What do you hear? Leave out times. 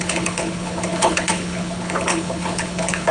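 Hand screwdriver driving screws back into the metal mounting bracket of a Kanto MTM65 TV stand: irregular light clicks and ticks, some in quick clusters, over a steady low hum.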